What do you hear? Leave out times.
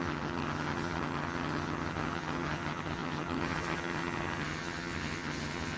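Freight train passing close by: the steady rolling noise of its cars' wheels on the rails.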